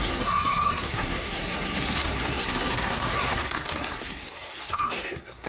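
Wind rushing over the microphone and tyres rolling on a dirt road during a fast downhill ride, a steady rushing noise with two brief high squeaks, about half a second in and again about four and a half seconds in. The rush fades away about four and a half seconds in, with a few knocks near the end.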